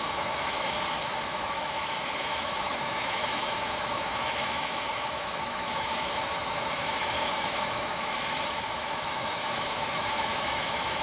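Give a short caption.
Night insects chirping.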